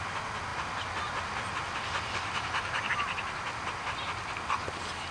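Dog panting with its mouth open.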